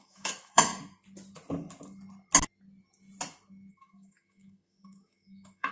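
Fingers scraping and pressing thick wet masala paste around a stainless-steel plate, with scattered light clicks and taps against the metal, the sharpest a little before the middle.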